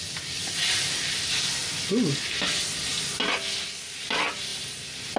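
Margarine and cooking oil sizzling in a metal wok as the margarine melts, with a spatula scraping and clinking against the wok several times as it is stirred.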